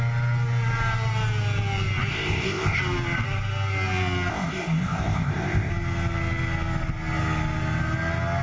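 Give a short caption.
Yamaha sportbike engine running hard on track, heard from on board over wind rush.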